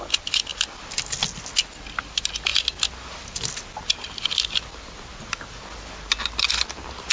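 7.62x25 cartridges being pressed one at a time into a Tokarev TT-33 pistol's eight-round box magazine: a string of irregular sharp metallic clicks, with a louder click near the end.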